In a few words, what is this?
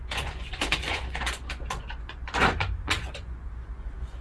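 foil wrapper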